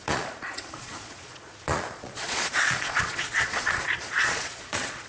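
Soft bread dough dropping and slapping onto a floured wooden workbench three times, about 2 s in being the loudest, with a run of quieter, sticky handling sounds between.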